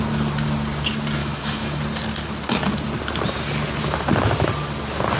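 Scissors cutting through a thin cardboard trading card: a few faint, sharp snips, the clearest about two and a half seconds in, over a low steady hum.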